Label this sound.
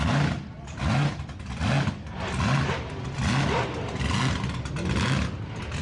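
car engine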